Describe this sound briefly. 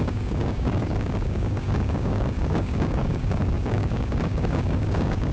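Motorcycle engine running at a steady cruise with road and wind noise. A constant low hum sits under heavy wind rush on the microphone.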